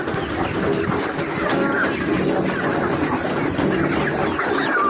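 A large flock of 14-week-old Lohmann Brown pullets clucking and chattering together, many overlapping calls at once. A sharp click sounds near the end.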